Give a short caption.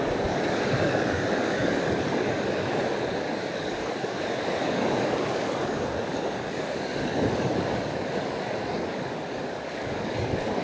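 Small waves washing up on a sandy beach: a soft, steady surf wash that swells and eases gently.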